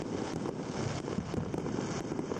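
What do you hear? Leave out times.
An aerial fireworks display going off: dense, continuous crackling and popping of bursting shells.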